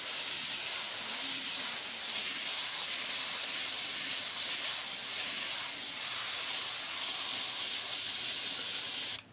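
Airbrush spraying paint: a steady hiss of air and paint mist that wavers a little as the spray is worked, then cuts off suddenly near the end when the trigger is released.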